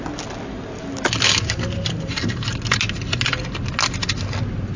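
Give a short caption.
Close handling noise.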